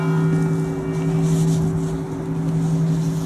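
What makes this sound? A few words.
church bell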